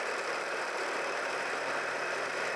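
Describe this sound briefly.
Homemade sugarcane shredder built from a washing machine, running steadily and shredding cane, a constant mechanical noise with scattered sharp ticks.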